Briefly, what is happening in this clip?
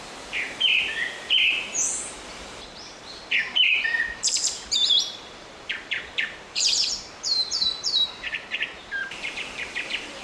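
Songbirds singing.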